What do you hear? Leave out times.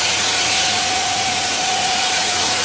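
Vacuum cleaner running steadily.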